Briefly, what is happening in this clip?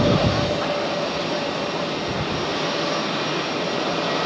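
Jet engines of a twin-engine Airbus A320 airliner rolling along the runway: a steady jet roar with a held whine.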